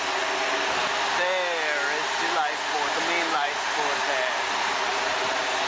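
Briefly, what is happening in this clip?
A steady machinery drone and hum on a ship's deck, with indistinct voices over it.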